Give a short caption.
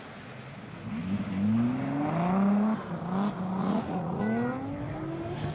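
Rally car engine revving hard on an ice track, its pitch climbing and dropping again and again through gear changes as the car drifts through corners.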